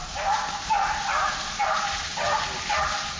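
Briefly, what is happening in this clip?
A pack of beagles bay on a rabbit's trail.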